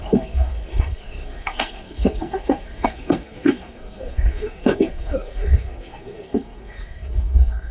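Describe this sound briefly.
Steady high-pitched insect drone, like crickets.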